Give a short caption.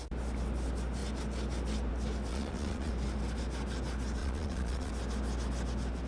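Wool dauber scrubbing leather dye onto the leather of a vintage Dr. Martens boot: fast, continuous rubbing and swabbing strokes.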